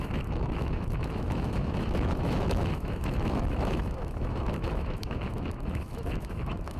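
Storm wind of about 40–45 mph buffeting the microphone: a loud, continuous low rumble that swells and eases with the gusts.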